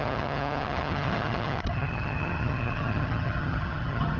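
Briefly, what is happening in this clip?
A city bus running.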